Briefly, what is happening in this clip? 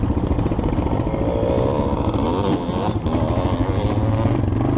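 Off-road motorcycle engine running under way on a dirt trail, heard from on board the bike, with the revs rising and falling as the rider works the throttle.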